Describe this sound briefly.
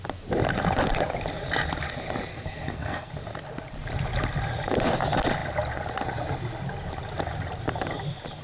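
Scuba diver breathing underwater.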